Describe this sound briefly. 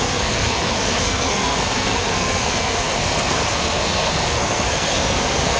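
Heavy rain falling steadily, a constant hiss with the patter of rain on corrugated metal roofs.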